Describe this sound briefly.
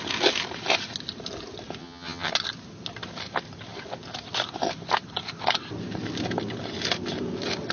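Close-miked eating.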